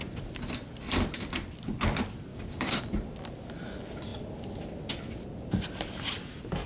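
Irregular soft knocks and clicks of a person moving around a wooden door: footsteps on a wooden floor and handling of the door. The loudest knock comes a little under two seconds in.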